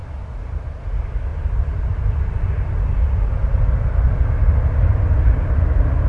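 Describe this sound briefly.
Boeing 737's twin jet engines spooling up to takeoff power as it starts its takeoff roll.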